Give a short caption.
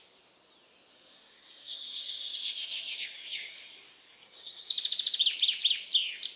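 Common chaffinch singing.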